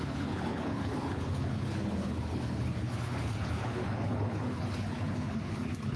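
A motor running steadily with a low hum.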